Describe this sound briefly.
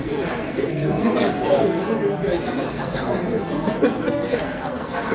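Indistinct chatter of several people talking at once in a large room, no single voice standing out.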